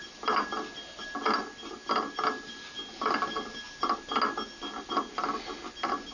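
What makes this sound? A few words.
banding wheel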